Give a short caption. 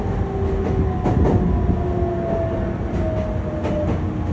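Meitetsu commuter train heard from inside the car: steady running rumble with scattered clicks from the wheels over rail joints, and a motor whine that falls slowly in pitch as the train slows for the next station.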